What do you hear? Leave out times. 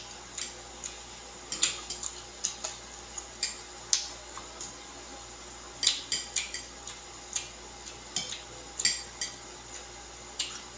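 Eating sounds: chopsticks clicking and scraping against a plate and crisp chewing of bitter gourd slices, as irregular sharp clicks, some in quick clusters, over a steady low hum.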